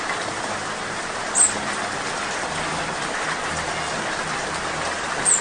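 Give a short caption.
Steady rain falling.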